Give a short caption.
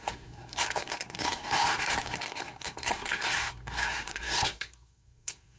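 Plastic shrink-wrap and the cardboard of a Panini Prizm football blaster box being torn open by hand, in irregular bursts of tearing and crinkling with short pauses.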